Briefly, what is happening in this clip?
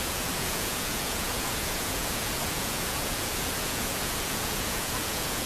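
Steady, even hiss of pink noise, the masking sound of a subliminal affirmation track, with no change in level or texture.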